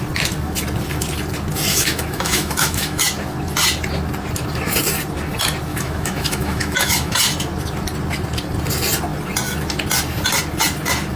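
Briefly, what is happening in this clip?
Eating utensils clinking and tapping against bowls and plates during a meal: irregular light clicks scattered throughout.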